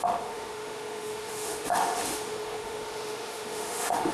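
A small kitchen knife slicing onion on a plastic cutting board: three separate knocks of the blade on the board, about two seconds apart, over a faint steady hum.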